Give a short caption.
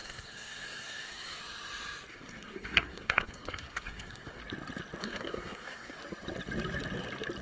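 Scuba breathing through a regulator, heard underwater.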